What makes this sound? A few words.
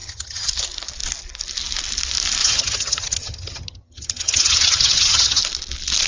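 slime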